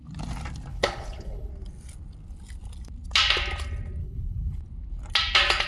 Sound effects > Natural elements and explosions
Rock Throw In Wet Sewage Tunnel
A rock thrown down a wet sewage tunnel recorded on my phone microphone the OnePlus 12R